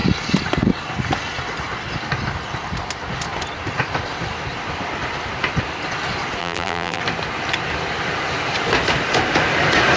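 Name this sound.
steam train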